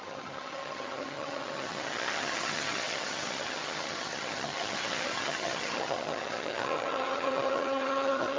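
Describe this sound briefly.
Sapporo streetcar (3300 type) approaching and passing close.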